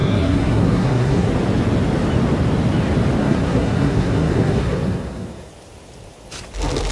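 Steady rush of the sea and surf, fading away about five seconds in; near the end a few sharp crackles and rustles.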